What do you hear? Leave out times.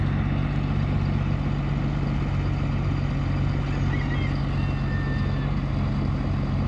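Komatsu WA470 wheel loader's diesel engine idling steadily, its note shifting slightly in pitch a few times.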